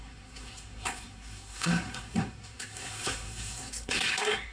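Metal fork clinking and scraping against a ceramic bowl and a stainless steel mixing bowl while minced shrimp is scraped out and stirred into minced meat. A few sharp clinks, the loudest about two seconds in and a quick pair near the end.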